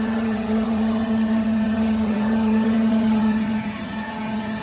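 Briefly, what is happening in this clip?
C/Z purlin roll forming machine running: a steady mechanical hum with a strong low tone, its level swelling and easing.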